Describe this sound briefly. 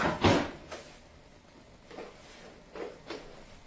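Kitchen handling noises.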